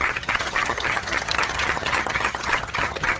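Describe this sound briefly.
A small crowd applauding.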